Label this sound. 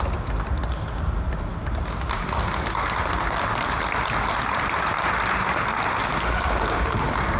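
applause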